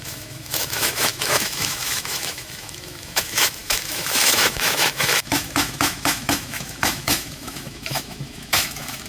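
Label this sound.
chopping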